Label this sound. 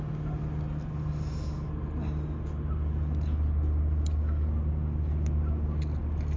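ship engine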